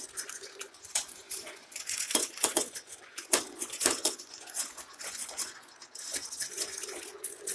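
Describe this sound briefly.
Several marbles rolling and clattering down a GraviTrax plastic marble run. A steady rolling rumble runs under rapid clicks and knocks as the balls drop between levels and strike the track pieces, coming in waves as different balls pass through.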